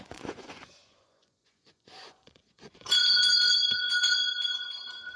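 A hanging metal temple bell (ghanta) struck once about two and a half seconds in. It rings on with several steady high tones that slowly fade, after a few light knocks and rustles of handling.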